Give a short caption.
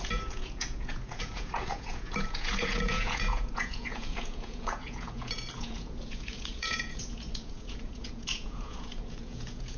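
Close-up eating sounds: a metal fork clinking and scraping in an aluminium foil tray of macaroni and cheese, along with chewing.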